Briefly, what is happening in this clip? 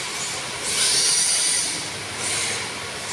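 Electric RC drift cars sliding around a polished tile floor: tyres squealing and hissing on the tile as the cars drift, with motor whine rising and falling with the throttle.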